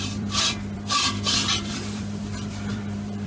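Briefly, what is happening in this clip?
Gloved hands shifting a steel end piece against a gas-bottle body: light scraping and rubbing of metal on metal.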